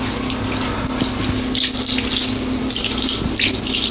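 Water spraying from a handheld shower head onto a cat's wet fur and the tiled shower floor: an uneven hiss that grows louder about one and a half seconds in.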